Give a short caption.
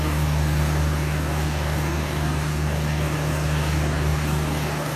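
Extrusion laminating machine running steadily: a continuous machine whir over a strong low hum and a faint steady tone, the hum dipping briefly a few times.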